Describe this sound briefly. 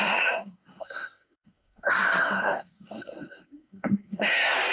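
A person breathing hard from exertion.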